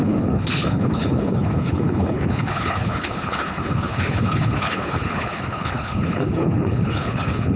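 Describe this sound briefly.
Truck-mounted borewell drilling rig and its air compressor running, loud and steady.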